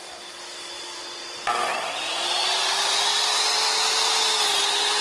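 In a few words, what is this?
miter saw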